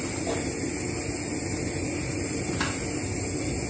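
Wooden spoon stirring chicken and carrots in a milky sauce in a frying pan, with two faint light taps against the pan, about half a second in and near three seconds in, over a steady hiss.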